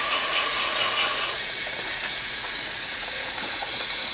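Battery-powered GeoTrax toy train running along its plastic track, its small motor and gears making a steady whirring rattle.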